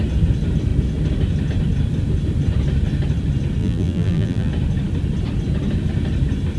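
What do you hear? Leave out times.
Freight train of BNSF covered hopper cars rolling past, with a steady low rumble of wheels on the rails.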